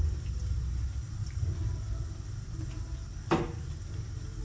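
Pakoras deep-frying in oil in a wok, a steady crackling sizzle. A spatula knocks against the pan twice, once right at the start and louder near the end.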